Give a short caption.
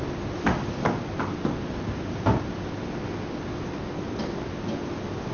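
Steady faint hiss with a few soft, irregularly spaced clicks from hands crimping shut the edge of a dumpling of soft dough.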